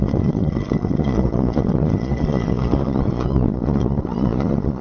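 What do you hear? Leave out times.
S&S Free Fly roller coaster train running along its steel track: a steady, loud rumble of wheels on rail.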